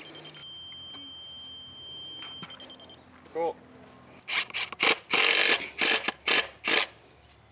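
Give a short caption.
Cordless power driver driving screws into wooden batter boards in several short runs.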